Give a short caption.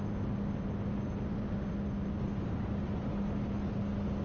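A Sea-Doo RXP-X 300's supercharged three-cylinder Rotax engine on a wide-open-throttle top-speed run.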